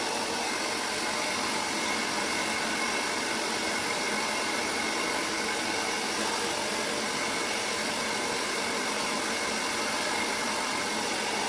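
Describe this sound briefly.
Handheld hair dryer blowing steadily on a wet cat's fur: a constant rushing hiss with a faint steady whine from its motor.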